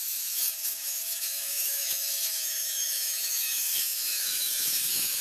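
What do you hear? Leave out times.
Handheld electric circular saw running and cutting through a window's metal nailing fin along the sill, a steady motor whine under the harsh noise of the blade.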